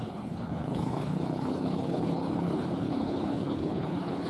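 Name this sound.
bus engine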